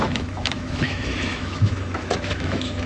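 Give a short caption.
A boat's motor humming low and steady, with scattered light knocks and rattles from a crab pot being handled against an aluminium hull.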